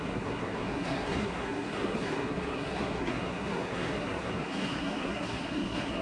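New York City subway train running past through the station: a steady loud rumble and rattle of steel wheels on the rails. A thin, steady high squeal comes in about two-thirds of the way in.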